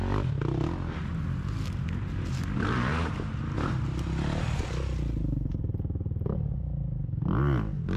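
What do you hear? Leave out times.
Off-road dirt bikes racing past one after another on a loose dirt trail, engines revving up and down with each pass. Tyres scrape and throw dirt.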